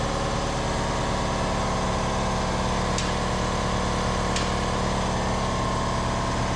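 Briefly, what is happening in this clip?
An engine running steadily at idle, with a few faint clicks over it.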